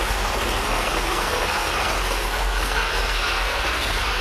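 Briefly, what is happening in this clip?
Big Thunder Mountain Railroad mine-train roller coaster running along its track: a steady, loud rumble of the train's wheels on the rails.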